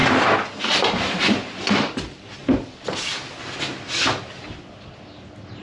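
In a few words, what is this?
knocking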